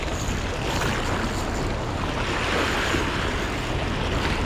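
Sea swell washing and foaming over rocks, one wave surging through the middle, with wind rumbling on the microphone.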